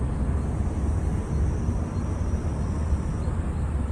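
Low, steady rumble of a departing Embraer E175's two CF34 turbofan engines, heard from far off as the jet climbs away. A faint, high, steady tone in the background stops about three and a half seconds in.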